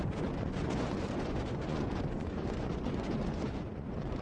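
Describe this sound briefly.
Blizzard wind buffeting the microphone in strong gusts.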